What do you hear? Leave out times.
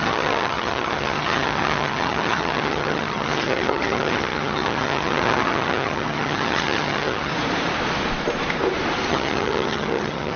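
Hitachi Zaxis 870 XXL high-reach demolition excavator at work: a steady, dense din of machine and demolition noise with many small knocks and rattles and short squeals now and then.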